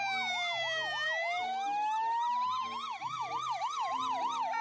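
Ambulance siren: a slow wail falling and rising with a fast yelp warbling over it, changing to a two-tone hi-lo pattern near the end.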